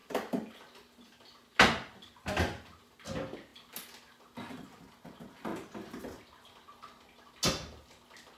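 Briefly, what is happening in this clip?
Irregular clatter and knocks of dishes and kitchen things being handled and set down on a counter, with a faint steady hum underneath.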